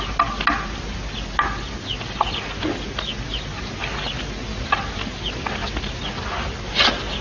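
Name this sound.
spoon and bowl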